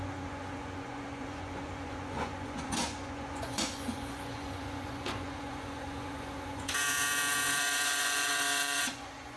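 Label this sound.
TIG welder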